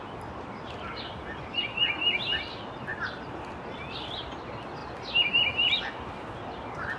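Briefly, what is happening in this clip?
Outdoor birdsong: several wild songbirds chirp and call.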